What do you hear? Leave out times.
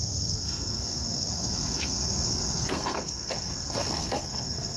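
A steady high-pitched chorus of early-morning insects.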